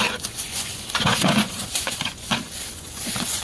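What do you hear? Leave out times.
Freshly cut bamboo shoots knocking against each other and against a plastic bucket as they are put in.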